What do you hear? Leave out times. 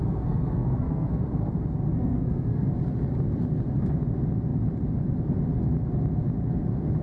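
Steady, low-pitched cabin noise of an Airbus A330-300 climbing just after take-off: its jet engines running and air rushing past the fuselage, heard from inside the cabin.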